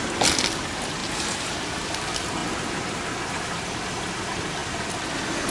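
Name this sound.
outdoor ambience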